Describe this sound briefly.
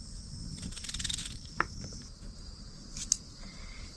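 Insects calling in a steady, high continuous chorus, with scattered short clicks and knocks over it.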